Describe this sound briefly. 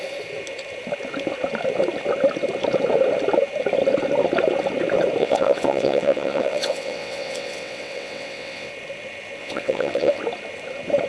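Scuba diver breathing through a regulator underwater: long stretches of bubbling exhalation, about four of them, separated by quieter pauses for the inhale.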